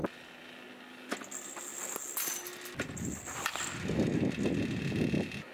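Batting practice with a pitching machine: a sharp knock about a second in and another about two and a half seconds in, from the machine firing a baseball and the ball or bat striking. Gusts of wind on the microphone follow.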